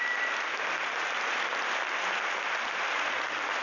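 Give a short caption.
Audience applauding.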